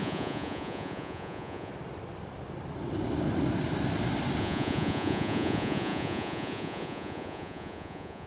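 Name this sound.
ocean waves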